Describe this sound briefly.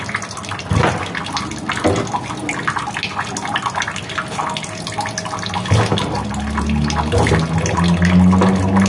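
Yardlong beans snapped by hand into short pieces.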